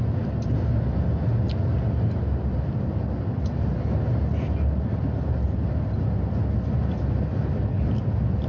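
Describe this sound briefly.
Steady drone of a road vehicle cruising at motorway speed: a low engine hum under tyre and road noise, heard from inside the vehicle.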